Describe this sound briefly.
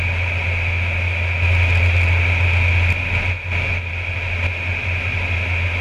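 Air Tractor 402B's turboprop engine and propeller in steady cruise, heard from inside the cockpit.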